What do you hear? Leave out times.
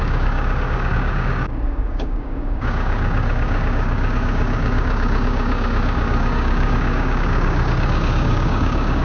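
HEPCO HLB95B backhoe loader's diesel engine running and working, its sound changing abruptly several times.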